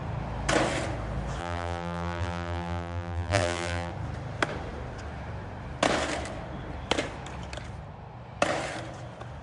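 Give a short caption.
Skateboard on rough concrete: the wheels roll with a steady low rumble, broken by several sharp clacks of the board slapping down onto the concrete, each with a brief rattle.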